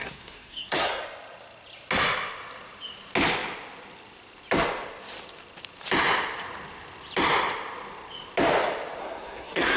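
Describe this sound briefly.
Sledgehammer striking a steel felling wedge driven into the back cut of a tree, about eleven blows, each ringing briefly. Two quick taps open the series.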